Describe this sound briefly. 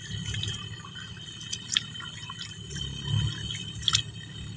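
Hands squelching and sloshing through soft mud under shallow water, with scattered small splashes and drips, while groping in the mud for snakehead fish.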